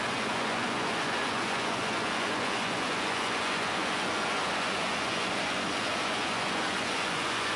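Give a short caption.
F-35B Lightning II's F135 jet engine roaring with a steady high whine as it comes down in a vertical landing.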